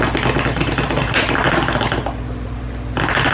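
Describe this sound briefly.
Water bubbling in an acrylic gas-mask bong as smoke is drawn through it.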